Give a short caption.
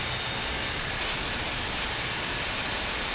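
Evolution R185SMS sliding mitre saw running with a steady whine as its 185 mm multi-material blade is pulled slowly down through a piece of aluminium.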